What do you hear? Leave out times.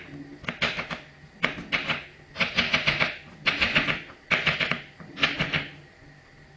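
Kitchen knife chopping peeled garlic cloves on a bamboo cutting board: about nine short bursts of rapid taps.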